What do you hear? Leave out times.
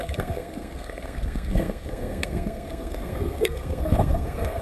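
Muffled underwater sound heard through a camera held below the surface: water movement with irregular soft knocks.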